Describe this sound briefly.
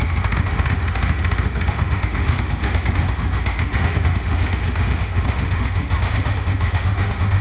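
C2 Corvette Sting Ray's V8 idling steadily, with a fast, even exhaust pulse.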